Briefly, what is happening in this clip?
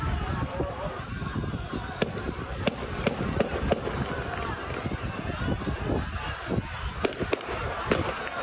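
Gunfire: a dozen or more sharp shots at irregular intervals over the continuous shouting and din of a large crowd.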